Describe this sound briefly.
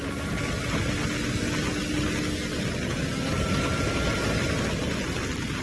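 Kawasaki ZX-14R's inline-four engine under way with wind rush. The engine note climbs slightly.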